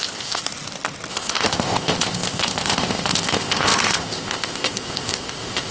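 Campfire crackling and popping, with oysters cooking in a frying pan set on its coals. The sharp pops come thickest about one and a half to three and a half seconds in, then thin out.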